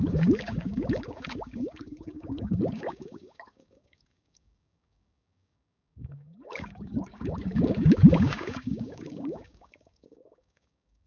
Air bubbles underwater, recorded from surface, gurgle, released from a hollow pot
Some small device with hollow space, put underwater and releasing the air. Bubbles recorded from above the water. Close. Gurgle.